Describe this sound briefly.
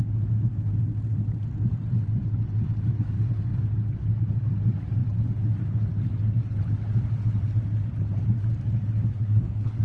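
Boat's outboard motor running steadily, a constant low hum and rumble.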